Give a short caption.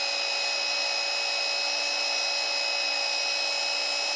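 Old magnetic-base drill (mag drill) boring a quarter-inch hole.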